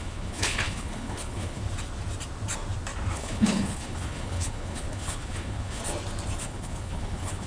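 Felt-tip Sharpie marker writing on paper: a run of short, light scratchy strokes as letters are drawn, over a low steady hum.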